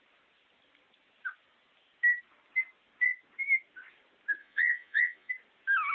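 Puppy squealing as two puppies fight: about a dozen short, high squeaks in quick succession, then one longer wavering whine near the end.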